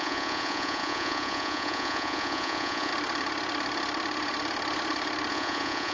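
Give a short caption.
A small machine running steadily: an even mechanical whir with several constant hum tones, like a small motor.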